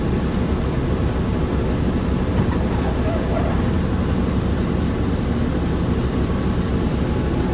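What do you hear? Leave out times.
2008 New Flyer city bus running and driving, heard from inside the passenger cabin: steady engine and road noise.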